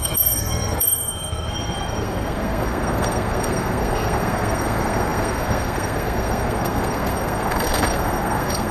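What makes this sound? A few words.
bicycle bell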